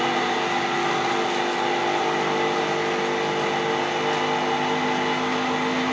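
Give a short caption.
Electric spice grinder running steadily at high speed with a whine, grinding a dry mix of spices into powder.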